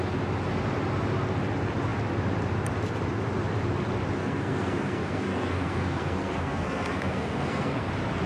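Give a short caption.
Steady low drone of a boat engine, with water splashing and wind on the microphone.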